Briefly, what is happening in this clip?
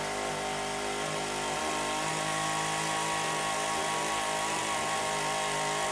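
A chainsaw mounted in a chainsaw mill is pull-started.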